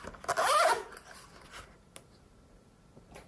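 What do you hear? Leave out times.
Zipper of a rainbow-shaped zippered pouch being pulled open in two long rasping strokes.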